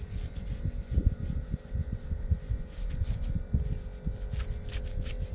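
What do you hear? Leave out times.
Hand rubbing a lump of butter over the top of a large qutab flatbread on a cloth-covered table, giving irregular dull rubbing and bumping strokes. A faint steady hum sits underneath.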